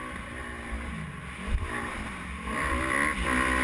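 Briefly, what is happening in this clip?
Motocross bike engine revving hard and dropping back again and again as the rider accelerates, shifts and rolls off around the track.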